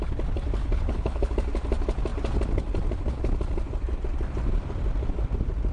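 The Flying Millyard's 5-litre V-twin, built from Pratt & Whitney Wasp radial cylinders, runs at low revs on the road with a steady, even beat of firing pulses. It sounds more like a steam engine than a motorcycle.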